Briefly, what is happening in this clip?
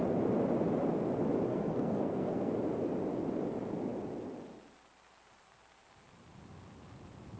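Loud, steady storm noise: rushing wind with a low rumble.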